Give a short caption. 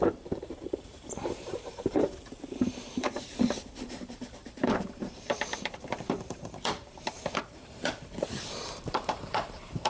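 Hard plastic air filter box cover of a Yamaha G29 golf cart being fitted and pressed into place by hand: a run of irregular clicks, taps and knocks.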